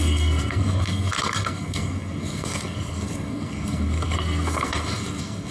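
Pages of a storybook being turned and smoothed down by hand: short paper rustles and flicks, the loudest about a second in and another near four and a half seconds in.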